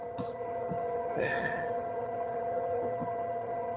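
Steady electrical hum made of several steady tones, with a few soft clicks from the buttons of a PowerFlex 70 drive's keypad as a number is keyed in, two of them close together near the start.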